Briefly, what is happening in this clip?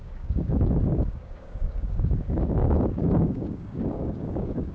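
Wind buffeting the microphone.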